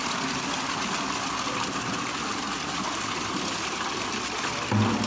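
Competition water pump running, with a steady rush of flowing water. About four and a half seconds in there is a short, loud low hum.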